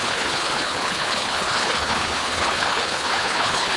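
Heavy rain pouring down in a steady, loud hiss.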